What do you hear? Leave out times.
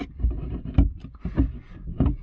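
Rearview mirror being pushed and wiggled onto its windshield mount, a 3D-printed plastic adapter sliding against the mount's metal part: irregular plastic clicks, knocks and rattles.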